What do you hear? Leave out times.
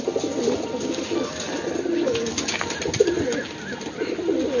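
Racing pigeons cooing, many low, warbling coos overlapping one another.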